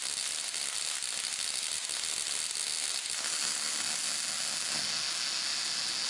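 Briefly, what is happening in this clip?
Ruhmkorff induction coil in high-voltage operation, a continuous spark discharging across its brass spark gap as a loud, steady hiss.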